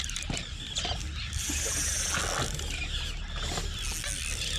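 Spinning reel cranked to retrieve a jig after a cast, its gears and bail giving a run of light mechanical clicks and ticks, over a steady low background noise.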